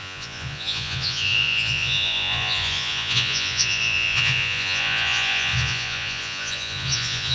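Indoor volleyball court sound in a large dome hall: balls being struck and bouncing on the court, several short high sneaker squeaks, and voices in the background.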